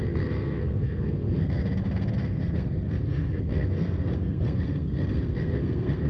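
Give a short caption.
Off-road dirt bike engines running, several at once, with pitch rising and falling as the throttles are worked.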